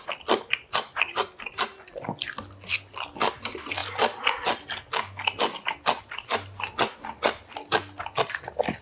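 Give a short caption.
Close-miked eating sounds: crunchy bites and chewing.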